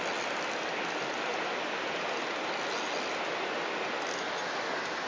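Steady rushing of river water pouring over a spillway and running through rocks, an even noise that does not change.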